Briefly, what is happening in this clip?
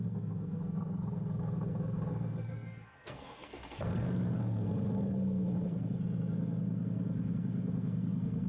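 Mercedes-Benz SLR McLaren's supercharged V8 firing up and settling into a steady idle.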